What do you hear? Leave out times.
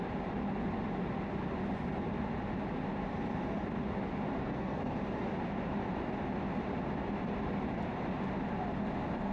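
Tobu 9000-series EMU (set 9152) running through the subway tunnel, heard from inside the car: a steady rumble of wheels and tunnel noise under the whine of its GTO-VVVF inverter and traction motors.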